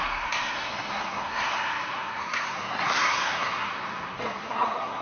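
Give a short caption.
Ice hockey play in a rink: about half a dozen sharp knocks and bangs of puck, sticks and players against the boards, each echoing through the hall. Underneath runs a steady murmur of voices.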